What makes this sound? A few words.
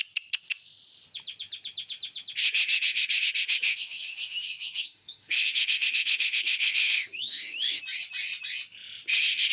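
songbird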